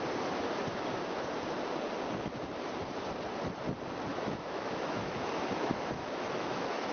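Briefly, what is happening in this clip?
Steady wash of small sea waves breaking on a sandy beach, with wind buffeting the microphone.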